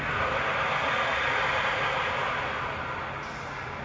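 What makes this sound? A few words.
drop tower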